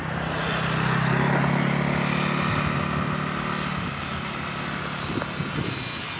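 Engine of a road vehicle driving past, its hum growing to its loudest about a second in and then fading away.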